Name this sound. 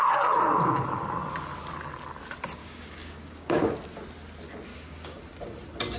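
steam wand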